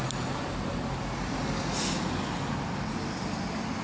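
Road traffic passing close by: a Cardiff Bus double-decker and a car drive past with a steady low engine hum, and a short hiss about two seconds in.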